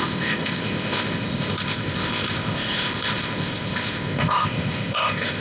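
A small knife cutting through a hard, fibrous banana stem, a crisp cut about every 0.7 seconds. Two louder clicks with a brief ring come near the end.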